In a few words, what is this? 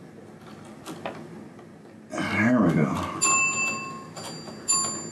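bell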